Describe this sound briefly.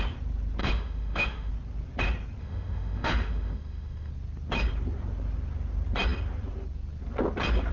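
Metal tools striking rock, with stones clattering in a rock tunnel.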